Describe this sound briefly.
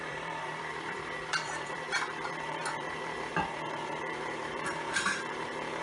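Electric stand mixer running steadily, its wire whip beating mashed sweet potatoes and sugar in a glass bowl: a motor hum with a few sharp clicks.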